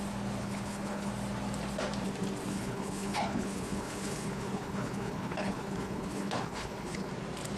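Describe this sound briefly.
Steady hum of commercial kitchen equipment with a few sharp knocks and clatters from work at the prep counter.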